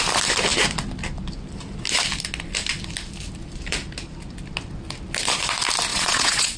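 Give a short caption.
Small clear plastic zip bags of resin diamond-painting drills crinkling as they are picked up and handled, in several short bursts with quiet gaps between.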